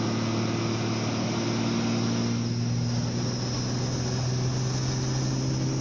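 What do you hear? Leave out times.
Hino Ranger SG260Ti truck's turbo-diesel engine pulling steadily under a heavy load (about 26 t of steel in a 40 ft container), with road and cab noise.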